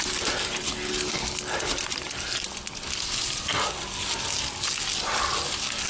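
Mountain bike in motion on a dirt trail: tyre and drivetrain noise, with the rider breathing hard in heavy, regular breaths, and a single sharp knock about three and a half seconds in.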